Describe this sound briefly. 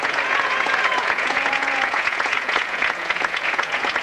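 Audience applauding during a ballet curtain call.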